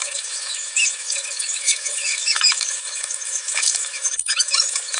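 Close-up eating sounds: a metal fork cutting into soft protein bread and clicking and scraping on a plastic tray, a run of sharp clicks and short squeaks, loudest about four seconds in.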